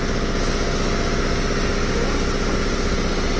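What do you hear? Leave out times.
High-pressure water jet hissing against a truck trailer, over a steady engine drone.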